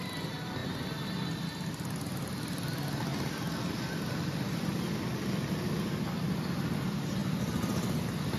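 Several go-kart engines running as the karts come round the track, growing steadily louder as they approach and pass close by near the end.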